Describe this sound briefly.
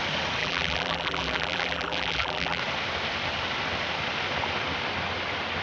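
Small trickle of water falling over a rock ledge into a shallow pool, splashing steadily.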